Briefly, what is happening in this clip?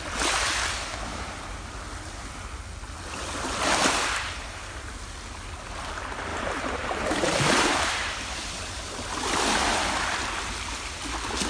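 Small waves of the calm Black Sea washing onto a pebble beach.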